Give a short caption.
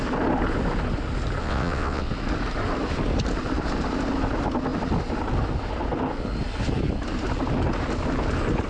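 Steady wind noise buffeting the microphone over the rumble and rattle of an electric mountain bike riding down a rough dirt trail, with a few sharp knocks.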